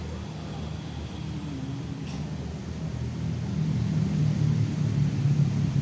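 Low, steady rumble of outdoor background noise, growing louder in the second half.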